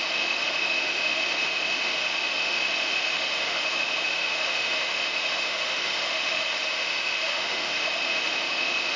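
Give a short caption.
A Morse hole saw cutting through metal in a drill press: a steady high-pitched whine over a mechanical hum, unchanging throughout.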